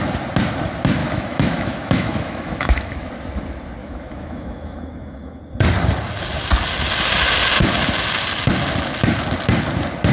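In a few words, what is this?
fireworks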